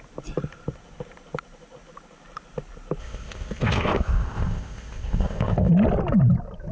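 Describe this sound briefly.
Muffled underwater sound picked up by a camera held under river water.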